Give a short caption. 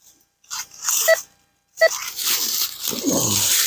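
Footsteps and body movement crunching through dry leaf litter and brittle brush, in irregular bursts, with twigs and dead stems crackling.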